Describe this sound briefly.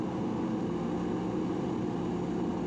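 JCB 3DX backhoe loader's diesel engine running steadily while the backhoe arm digs and lifts soil, with a constant low drone.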